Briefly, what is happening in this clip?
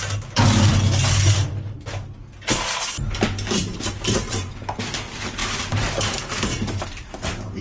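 Handheld magnetic sweeper pushed and dragged over cardboard strewn with loose steel screws: a dense, steady clatter of screws clicking against each other and snapping onto the magnet, with scraping over the cardboard.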